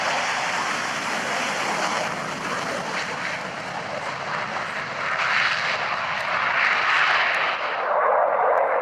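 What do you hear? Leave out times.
Saab SK35C Draken jet taking off and climbing away with its afterburner lit: a loud, continuous jet engine noise.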